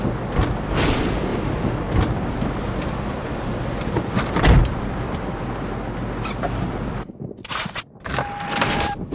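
Someone getting into a car: a steady low rumble, then a loud thud of the car door shutting about four and a half seconds in. Near the end come sharp clicks of the seatbelt buckle latching and a short beep.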